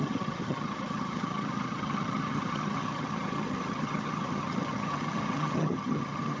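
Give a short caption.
Engine of a handlebar-steered vehicle running under way, with wind buffeting the handlebar-mounted microphone.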